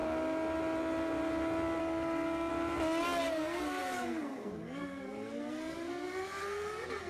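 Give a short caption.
Superbike engines idling at a drag-race start line.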